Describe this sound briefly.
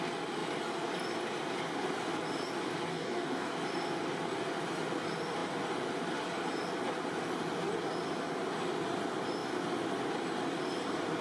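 Tea factory machinery running: CTC leaf-cutting machines and their electric motors making a loud, steady mechanical din.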